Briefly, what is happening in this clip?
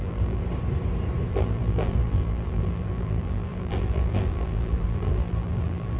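Interior running noise of a Tobu 6050 series electric train: a steady low rumble from the wheels and track, with scattered clicks from rail joints.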